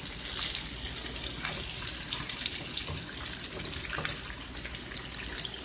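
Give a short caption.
Salmon croquettes frying in a pan of hot oil: a steady sizzle with many small crackles and pops.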